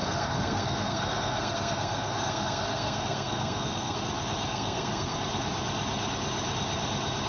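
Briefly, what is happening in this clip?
Engines of heavy tracked vehicles running steadily as an even drone.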